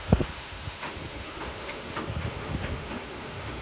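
Very strong hurricane wind and heavy rain making a steady rushing hiss, with low rumbling gusts buffeting the microphone. Two brief thumps come right at the start.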